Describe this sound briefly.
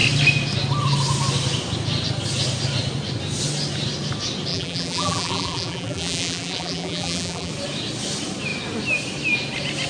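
Outdoor ambience of birds chirping and calling.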